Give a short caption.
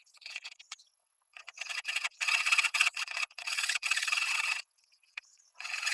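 Flush-cut pull saw trimming protruding wooden dowels flush with a wooden block.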